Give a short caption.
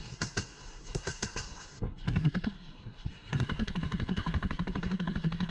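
Airsoft rifle firing on full auto: scattered single cracks.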